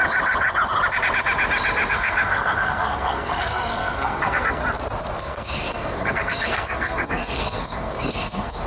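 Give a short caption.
Background animal chirping.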